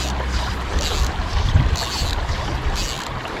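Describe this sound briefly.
Rushing water from a river riffle, a steady hiss.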